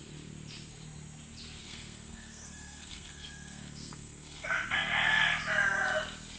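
A rooster crows once, loudly, about four and a half seconds in, the call lasting under two seconds over a low steady background.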